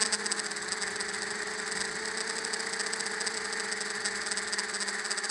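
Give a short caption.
FPV drone's brushless motors and propellers whining at a steady throttle, picked up by the camera on the drone itself.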